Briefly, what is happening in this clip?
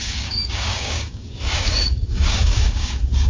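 A wad of paper towel rubbing and wiping across the greasy steel cooktop of a Blackstone griddle, in repeated strokes with short pauses.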